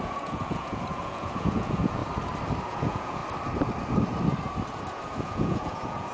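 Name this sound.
wind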